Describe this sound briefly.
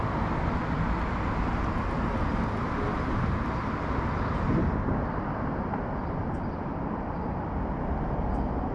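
Urban street traffic: cars and vans passing through an intersection, with engine rumble and tyre noise.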